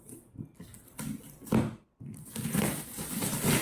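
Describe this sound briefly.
Cardboard box being torn open by hand: tape and cardboard flaps picked at, scraped and ripped.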